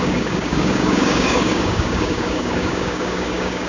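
Table-mounted industrial sewing machine running and stitching through layered fabric, a steady motor hum with rapid needle ticking. It is busiest through the middle and eases off near the end.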